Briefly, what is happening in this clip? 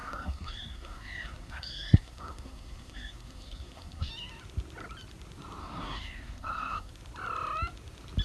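Young kittens mewing: many short, high-pitched cries, one after another and overlapping at times.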